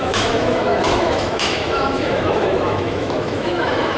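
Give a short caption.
Badminton rackets hitting a shuttlecock during a rally.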